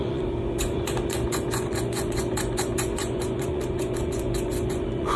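A small pointed metal pick scratching at the inlay fill in a wooden guitar headstock, working out a bit of dirt caught in it: a quick run of light ticks, about seven a second, for a couple of seconds, over a faint steady hum.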